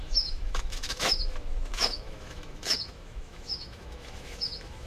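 A bird chirping over and over, a short high chirp about twice a second. Three or four sharp rustles of a bag or packaging being handled stand out about one, two and three seconds in.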